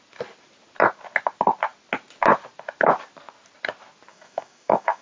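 Small cardboard box being opened by hand: an irregular string of crackles, scrapes and light knocks as the tucked lid flap is prised and pulled open.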